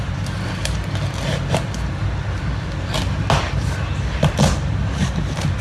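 Kitchen knife cutting lengthways through a hard-skinned spaghetti squash on a wooden chopping board: small scattered ticks, then two sharp knocks about halfway through.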